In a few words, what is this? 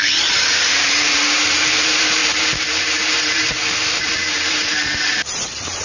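angle grinder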